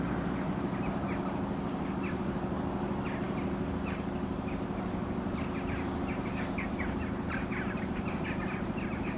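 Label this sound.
outboard motor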